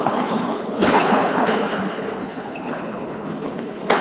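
Badminton rackets striking a shuttlecock in a rally: three sharp hits, the loudest about a second in, each echoing in a large sports hall.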